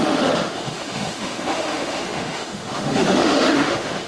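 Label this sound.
snowboard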